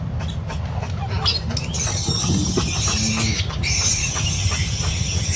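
Baby long-tailed macaque screaming: two long, shrill screams separated by a brief break, the first starting about two seconds in after a few faint taps.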